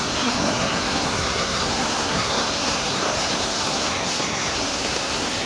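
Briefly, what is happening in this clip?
Small mountain brook splashing down a little cascade over rocks: a steady rush of running water.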